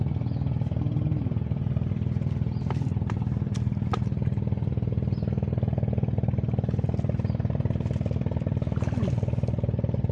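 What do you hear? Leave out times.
A small engine running steadily at one unchanging pitch, with scattered light clicks over it.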